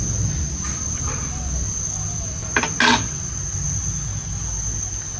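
Insects chirring in one steady high-pitched tone, with a single sharp knock or click a little past halfway, the loudest sound.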